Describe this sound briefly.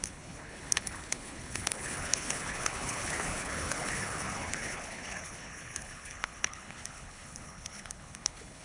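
Wood bonfire crackling.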